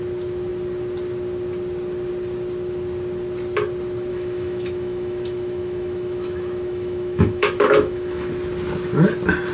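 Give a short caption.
A steady low hum throughout, with a few short clicks and knocks from hands working the fabric and threads at a treadle sewing machine.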